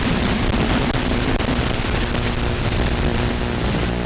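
E-flite UMX Turbo Timber's small brushless electric motor and propeller running in flight, heard through the onboard FPV microphone as a loud, steady hiss of wind rush with a low motor hum under it. About four seconds in, the hiss eases a little and the hum steadies.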